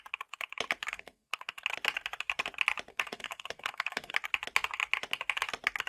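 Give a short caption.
Fast, continuous typing on a KBD67 Lite R3 mechanical keyboard with lubed NK Cream linear switches and lubed Durock screw-in stabilizers, broken by a few brief pauses. The case is modded with case foam and two layers of tape, which gives it a super thocky sound.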